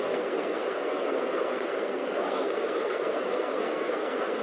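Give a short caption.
Mountain stream rushing steadily.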